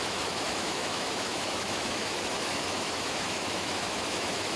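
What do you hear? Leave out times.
Waterfall pouring.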